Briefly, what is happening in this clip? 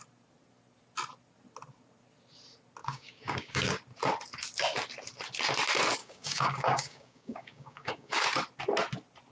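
Upper Deck Artifacts hockey card packs and their cardboard box being handled.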